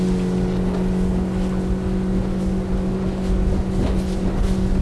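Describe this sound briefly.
Yamaha F90 four-stroke outboard running at a steady planing speed, one even engine drone with the rush of wind and water under it.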